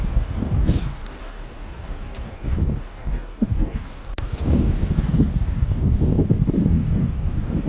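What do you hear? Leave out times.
Wind buffeting the camera's microphone at the sea's edge.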